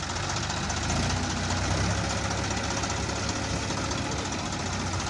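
Two diesel tractors, a Swaraj 855 FE and a Powertrac Euro 50, running steadily under heavy load in a tug-of-war, their engines labouring as the rear tyres dig into the sand.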